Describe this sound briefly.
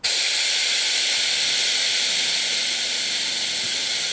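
Caravan airbag suspension venting air to lower the van for levelling.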